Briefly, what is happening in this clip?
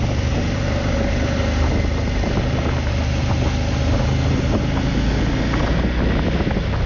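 KTM 1190 Adventure's V-twin engine running at low speed, its note rising and falling with small throttle changes.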